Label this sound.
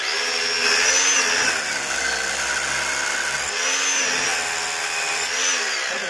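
hammer drill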